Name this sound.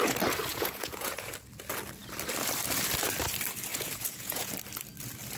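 leaf litter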